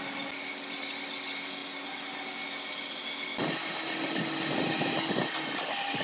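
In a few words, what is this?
motor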